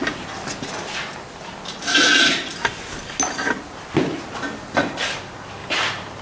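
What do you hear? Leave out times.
Steel tongs clinking and scraping against a hot steel bar clamped in a vise while it is twisted by hand: scattered sharp metal clinks.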